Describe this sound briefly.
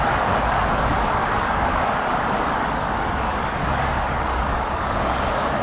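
Steady road traffic: cars passing on a busy road, heard as a constant rushing hiss, with wind rumbling on the microphone.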